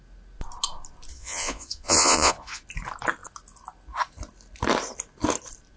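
A person biting and chewing crunchy food close to the microphone: a string of irregular wet crunches and chews, the loudest about two seconds in.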